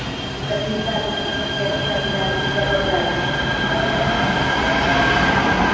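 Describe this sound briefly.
Electric light rail train pulling out of an underground station and gathering speed: a steady electric whine from its drive, with wheel and rail rumble growing louder as it accelerates.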